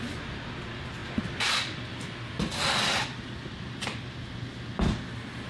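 Plastic box liner rustling twice and a few dull thuds as packages are handled into a cardboard shipping box, the loudest thud near the end, over a steady low hum.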